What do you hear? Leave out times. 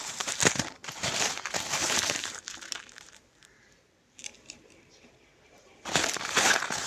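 Broken white slate pencil pieces and chalky powder crunching and crumbling as a hand squeezes and rubs them against a clay pot. It comes in two long bursts of gritty crunching.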